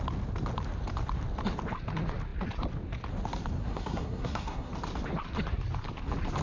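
Horse's hooves striking a dirt track in quick, irregular beats, heard from the saddle, over a steady rumble of wind on the microphone.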